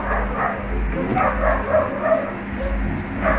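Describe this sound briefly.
A fork clicking and scraping on a plate during eating.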